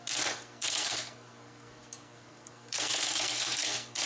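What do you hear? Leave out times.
IBM Personal Selectric electric typewriter being typed on, its type-ball element clacking against the paper.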